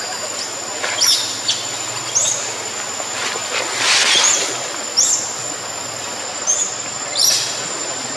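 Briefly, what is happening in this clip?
Forest ambience: a steady, high-pitched insect drone.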